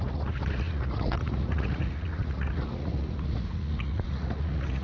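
Tohatsu 20 hp outboard motor running steadily under way as the inflatable boat pushes through choppy water, with water slapping and spraying against the hull and wind buffeting the microphone.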